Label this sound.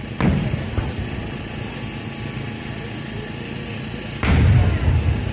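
fireworks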